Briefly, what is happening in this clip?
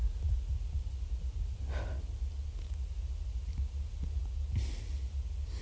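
A person slurping spaghetti.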